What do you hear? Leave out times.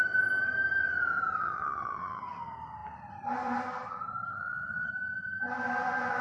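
Fire engine responding: its siren winds up to a wail.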